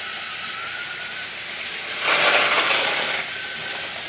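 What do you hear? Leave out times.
Battery-powered Trackmaster toy train motors whirring steadily, with a thin high whine that wavers in pitch as the engines run around the track.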